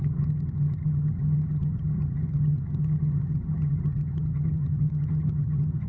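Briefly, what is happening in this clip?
Steady low rumble of wind and road vibration picked up by a camera mounted on a road bicycle riding on asphalt.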